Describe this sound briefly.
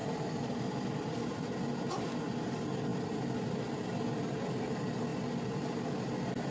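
Steady roar of a gas burner under a large aluminium cooking pot, with a few sharp clicks of a metal spatula scraping the pot as shallots and spice powder are stirred.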